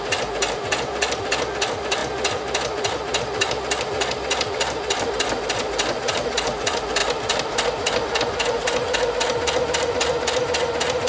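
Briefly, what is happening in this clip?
Singer Featherweight C240 sewing machine stitching steadily through a thick, many-layered denim jeans hem, its integrated even feed engaged, with a fast, even needle rhythm over a motor hum. The hum rises slightly in pitch and gets a little louder late on as the sewing speeds up.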